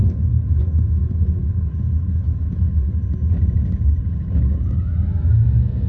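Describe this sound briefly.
Train running slowly along depot tracks, heard from the cab: a steady low rumble with a steady hum of tones.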